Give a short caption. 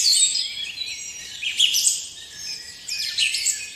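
A chorus of several songbirds singing and calling over one another.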